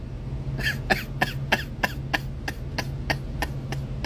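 A man laughing in short breathy huffs, about three a second, starting about a second in, over a steady low hum.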